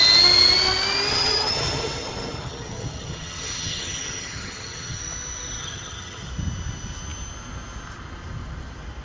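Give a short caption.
Radio-controlled model B-17 Flying Fortress's four propeller motors at takeoff power, a high whine that climbs steadily in pitch.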